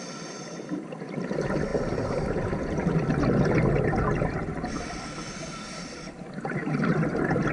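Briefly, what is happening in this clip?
Scuba diver breathing through a regulator underwater, heard from a camera on the diver.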